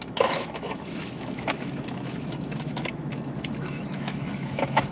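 Eating sounds: tortilla chips crunching and a plastic fork clicking and scraping in a plastic nacho tray, with a sharp crunch about half a second in and others scattered through. A steady low hum of the car cabin runs underneath.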